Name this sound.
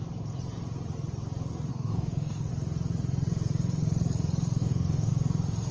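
engine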